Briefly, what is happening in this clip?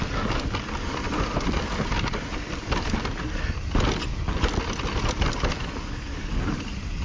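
A Trek Rail 7 electric mountain bike riding fast down a dirt trail: tyre rumble over dirt, roots and rocks, and the bike's frame and drivetrain rattling, with wind buffeting the microphone in uneven surges.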